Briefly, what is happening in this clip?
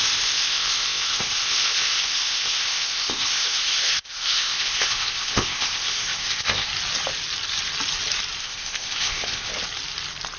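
Beef chunks sizzling in hot oil in a nonstick pan, stirred with a wooden spatula that gives short taps and scrapes against the pan.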